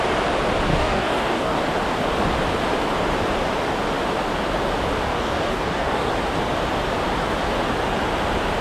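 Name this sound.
waterfall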